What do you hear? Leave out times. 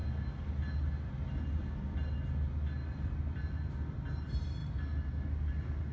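Diesel locomotive running as it moves slowly past.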